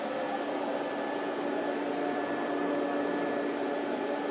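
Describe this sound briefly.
ProTeam QuietPro backpack vacuum running steadily as its floor tool is pushed over carpet, a constant motor hum with a faint high tone.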